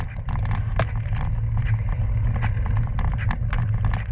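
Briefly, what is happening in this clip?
Bicycle tyres rolling over a loose gravel road: a steady low rumble with many sharp clicks and rattles from stones and the bike.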